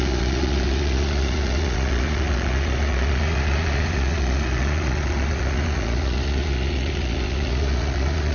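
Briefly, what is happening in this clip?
Takeuchi TB216 mini excavator's diesel engine running steadily as the machine works.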